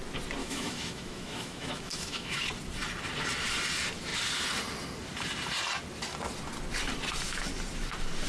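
Paper airplane being folded by hand: paper rustling, with short crisp crinkles as creases are run in, the sharpest about five and a half seconds in. It grows louder near the end as the hands press the folded paper flat.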